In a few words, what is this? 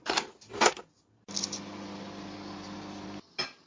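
stand mixer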